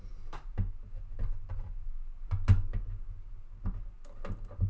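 Plastic LEGO bricks clicking and knocking as a hand-built figure's arms are folded down and its joints handled: a string of irregular sharp clicks over a steady low hum.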